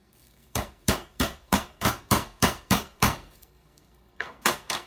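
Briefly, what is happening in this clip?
A meat mallet pounding chicken breasts through plastic wrap on a cutting board, to tenderize and flatten them.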